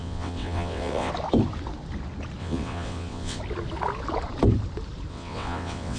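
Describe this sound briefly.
Canoe paddle strokes: water splashing and swirling around the paddle blade, with a few sharp knocks of the paddle against the canoe.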